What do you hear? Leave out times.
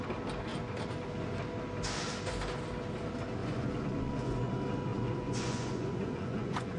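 Mechanical flywheel power press running steadily.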